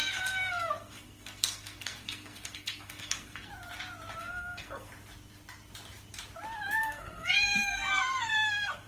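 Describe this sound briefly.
Domestic cat meowing again and again.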